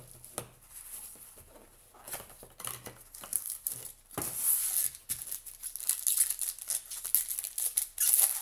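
Hands crinkling and tearing open the packaging of a trading card box: plastic shrink wrap and a foil card pack, in a run of irregular crackles and rips.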